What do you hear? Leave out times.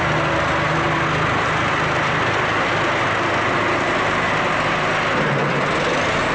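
Farm tractor's diesel engine running steadily under load while it moves.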